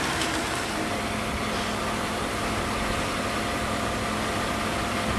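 Heavy vehicle engine running steadily at idle, a low hum with a faint steady tone that comes in about a second in.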